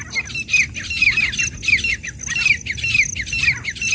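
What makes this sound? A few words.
francolin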